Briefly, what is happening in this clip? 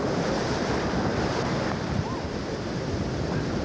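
Ocean surf breaking and washing in around waders, with wind buffeting the microphone.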